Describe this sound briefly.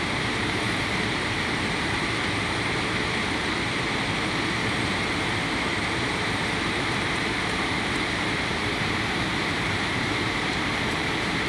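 Boeing 787 Dreamliner cabin noise heard from a window seat over the wing: the steady rush of the turbofan engines and airflow on the approach descent.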